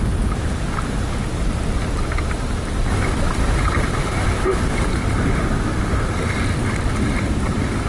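Kayak on choppy sea water: water splashing and sloshing against the plastic hull with a steady low rumble, and paddle strokes near the end. A few light clicks and one sharper knock come about four and a half seconds in.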